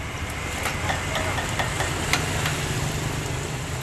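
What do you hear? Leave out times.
Brush scrubbing and water splashing on the stainless steel screw housing of a coconut milk press, with scattered sharp clicks and knocks, over a steady low motor hum.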